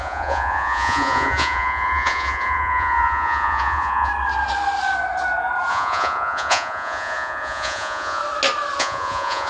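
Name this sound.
siren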